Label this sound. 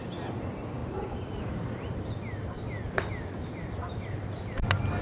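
golf club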